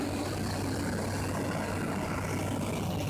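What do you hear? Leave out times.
Bristell light aircraft's engine and propeller droning steadily in level flight, heard from inside the cockpit with a strong low hum and airflow noise.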